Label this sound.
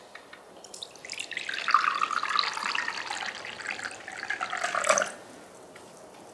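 pouring tea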